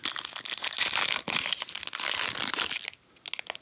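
Foil wrapper of a Topps baseball card pack being torn open at its crimped end and crinkled: dense crackling for about three seconds, then a few separate sharp crinkles.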